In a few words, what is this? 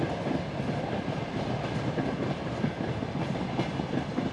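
diesel locomotive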